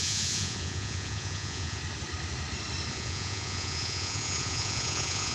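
Diesel-electric locomotive GEK 4026's engine running with a steady low drone as it hauls a passenger train slowly in toward the platform, with a hiss that stops about half a second in.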